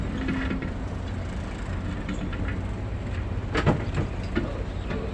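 Metal chain clanking against the steel net drum of a fishing trawler as the crew handle it: a few sharp knocks, the loudest about three and a half seconds in and another near the end, over a steady low machine hum.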